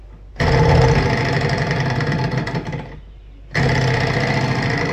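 Model two-cylinder Stirling engine's pistons and linkage clattering rapidly as its flywheel spins. It starts abruptly, runs about two and a half seconds and dies away, then starts again near the end. It will not keep running, which the owner puts down to too little heat from its kitchen-oil burners.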